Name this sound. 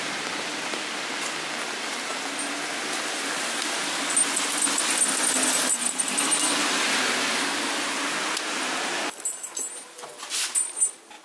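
rain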